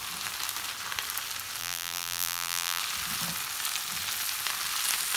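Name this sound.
frying food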